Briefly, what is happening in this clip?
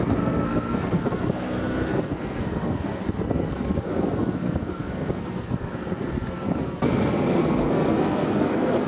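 Vintage two-stroke scooter engines running at riding speed in a group, the nearest engine's note rising and falling again and again as it is throttled and shifted through the gears.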